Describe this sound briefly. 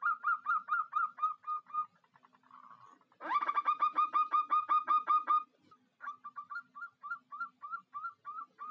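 Female zebra dove (perkutut) calling to a male.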